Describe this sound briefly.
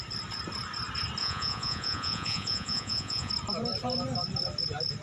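Crickets chirping in a steady, rapid, evenly spaced pulse.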